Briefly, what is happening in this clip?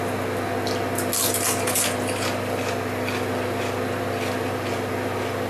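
A hand picking up and breaking apart clusters of hardened caramel-coated popcorn on parchment paper: scattered sticky crackles and rustles.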